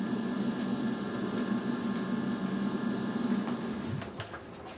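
Electric blower forcing air into a traditional Thai kiln furnace, a steady motor hum that fades away about four seconds in. A couple of faint knocks follow near the end.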